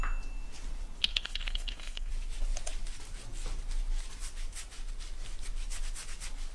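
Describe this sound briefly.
Shaving brush rubbed over a freshly clipped scalp in quick, repeated strokes: the bristles scratch and swish against the skin.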